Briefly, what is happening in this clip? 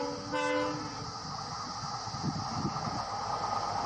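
WDP4D diesel locomotive sounding its multi-note horn.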